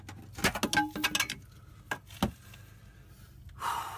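Metal clinks and knocks from hands and tools working a serpentine belt back onto its pulleys and spring tensioner: a quick cluster about a second in, one sharp knock halfway, and a short rasping rush near the end.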